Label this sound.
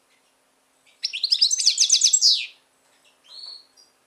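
goldfinch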